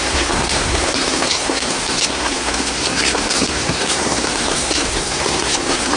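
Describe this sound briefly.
Steady rain falling on a concrete lane covered in a thin sheet of water, a dense hiss of countless drops splashing on the wet surface.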